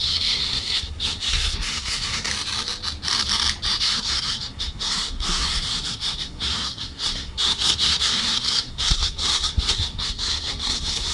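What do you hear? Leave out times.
Small hobby servo motor whirring and buzzing in rapid spurts as its gear train swings to randomly changing angle commands, with a steady high-pitched buzz and many short ticks throughout.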